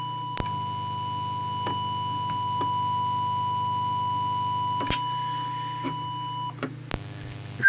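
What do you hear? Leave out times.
Steady 1 kHz test tone from an audio oscillator, used to set the CB transmitter's FM deviation.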